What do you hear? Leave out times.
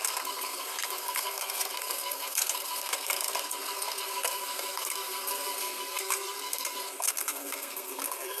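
Plastic refrigerator shelves and door bins clattering and knocking against a stainless-steel sink as they are handled and scrubbed with a sponge: irregular clicks and knocks throughout.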